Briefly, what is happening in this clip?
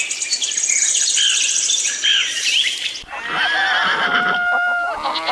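Birdsong.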